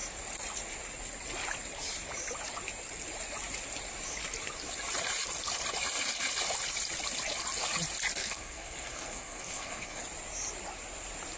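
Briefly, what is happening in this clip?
Shallow river water splashing and trickling as a cast net is hauled in and lifted out, water streaming off the mesh.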